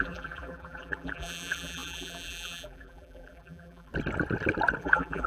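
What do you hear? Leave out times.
Water sloshing and rushing, muffled as heard by a submerged camera.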